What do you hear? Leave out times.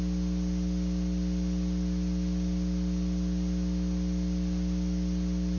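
Steady electrical mains hum with a faint buzz and hiss above it, unchanging; no sound from the filmed scene is heard. It is typical of a transfer of silent film.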